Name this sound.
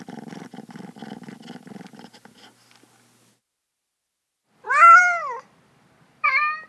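cat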